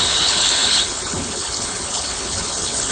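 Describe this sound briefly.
Cassava pieces frying in hot oil in a frying pan.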